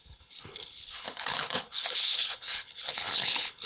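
Large paper pages of a hardback coffee-table book being handled and turned, a fold-out page among them, rustling and crinkling in uneven bursts, loudest about one and a half seconds in.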